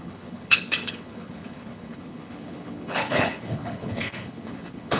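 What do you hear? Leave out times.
Metal spoon clinking against a glass mixing bowl.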